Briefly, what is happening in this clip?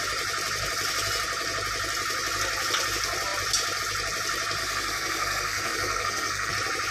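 Excavator's diesel engine idling steadily close by, with a few sharp metal clinks from tools on the track chain.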